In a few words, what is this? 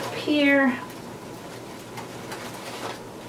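voice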